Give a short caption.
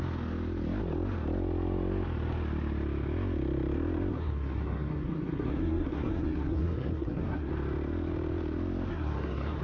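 KTM 350 XC-F four-stroke single-cylinder dirt bike engine running hard on the trail, its revs rising and falling as the throttle is worked, heard from the rider's chest.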